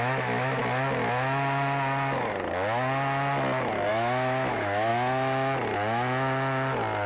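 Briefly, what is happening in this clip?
An Oshima 2PS earth auger's 54 cc two-stroke engine runs while boring a hole in soil.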